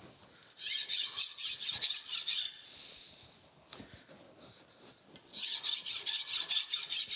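A hand file rasping across a metal shaft in quick short strokes, in two bouts: one about half a second in, and a longer one starting about five and a half seconds in. The strokes are knocking down raised dings and set-screw burrs so that nothing stands above the shaft's diameter.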